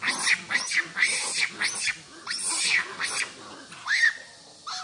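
Long-tailed macaques screaming: a fast series of about a dozen loud, shrill calls, each rising and falling in pitch, spacing out and fading toward the end.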